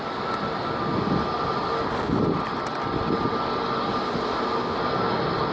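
Airbus A320 jet engines at takeoff thrust, heard from a distance as a steady roar with a faint whine, mixed with heavy rain. A gust of wind buffets the microphone about two seconds in.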